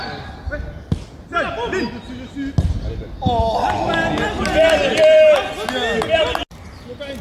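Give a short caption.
A football kicked several times on grass, each kick a short thud, amid players' shouts across the pitch.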